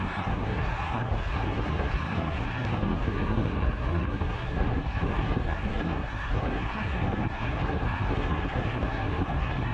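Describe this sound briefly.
Wind buffeting a bike-mounted action camera's microphone at about 30 mph, a steady loud rush heaviest in the low end, with tyre and road noise from the road bike mixed in and a faint steady high whine underneath.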